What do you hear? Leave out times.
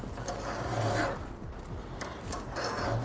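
Flat file rasping across the steel depth gauge (raker) of a 3/8 chainsaw chain, over a depth-gauge tool set to "hard", lowering the raker.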